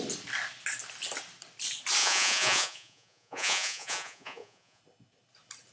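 Silvery foil wrapper of a baseball card pack crinkling and tearing as it is ripped open by hand, loudest about one and a half to two and a half seconds in, with a shorter burst about a second later. After that come a few faint clicks as the stack of cards is handled.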